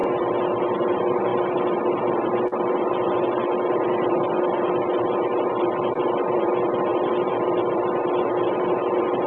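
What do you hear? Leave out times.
Steady electrical or mechanical hum made of a few held tones over an even hiss, with no change in pitch or level.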